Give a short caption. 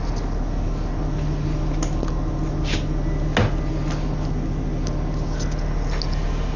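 Inside a city bus: a steady low engine and drivetrain hum, with a few sharp rattling clicks from the body and fittings.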